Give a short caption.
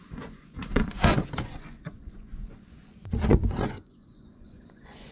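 Irregular knocks, clunks and scrapes of a small sailboat's companionway hatch and boards being slid and lifted as someone climbs out of the cramped cabin.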